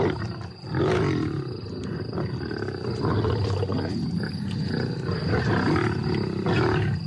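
Lions growling continuously while feeding together on a carcass: aggressive squabbling over the kill.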